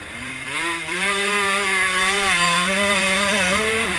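Motocross bike engine heard from on board the bike: throttle briefly eased at the start, then opened up about a second in, revving high and holding as the bike accelerates, with a couple of dips and climbs in pitch near the end. A steady rush of wind noise runs underneath.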